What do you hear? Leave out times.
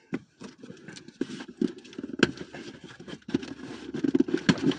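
Box cutter slitting the tape on a cardboard shipping box, with uneven scraping and rustling of cardboard and a few sharp clicks.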